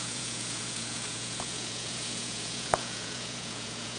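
Pancake frying in a nonstick pan: a steady, soft sizzle, with one short click about three seconds in.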